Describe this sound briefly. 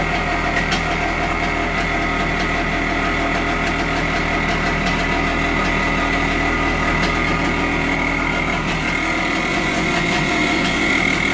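1975 Harley-Davidson SX250's two-stroke single-cylinder engine running steadily.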